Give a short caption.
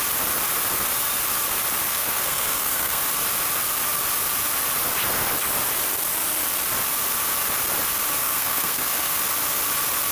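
Electric RC car driving fast over asphalt, heard from a camera mounted on the car: a steady hiss of tyre and drivetrain noise with a faint, even whine running underneath.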